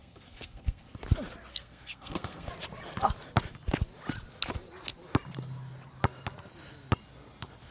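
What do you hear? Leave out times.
Basketball bouncing on an outdoor hard court during one-on-one play: many sharp bounces at an uneven pace.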